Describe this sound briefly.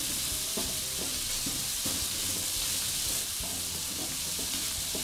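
Stir-frying in a metal wok: a steady sizzle of hot oil under chicken, chillies and wood ear mushrooms, with the spatula scraping and knocking against the wok at irregular intervals.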